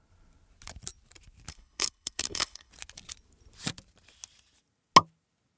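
Close-up handling of a small bottle of sesame oil: a run of light plastic clicks and taps as fingers work at its cap, then one loud sharp click about five seconds in.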